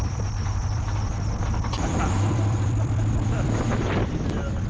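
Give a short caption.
Pickup truck driving: steady engine drone and road noise.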